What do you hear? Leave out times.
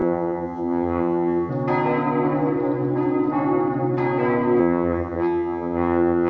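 Several church bells at Lourdes ringing together in a continuous peal to call the faithful to mass. Their strikes overlap without pause over a low, lasting hum.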